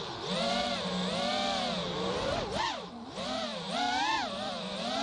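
Racing quadcopter's brushless motors (EMAX RedBottom 2300kv) spinning 5-inch tri-blade props, whining and swooping up and down in pitch as the throttle changes. There is a short dip about two and a half seconds in.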